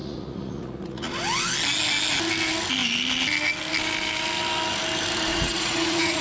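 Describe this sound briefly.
Angle grinder running against a cow's hoof horn.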